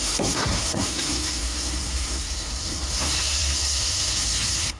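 Electric deep fryer's hot oil sizzling steadily, with a few light knocks of a metal spoon against the wire basket within the first second. The sizzle cuts off sharply near the end.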